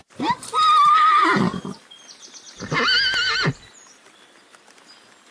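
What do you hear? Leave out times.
Horse whinnying.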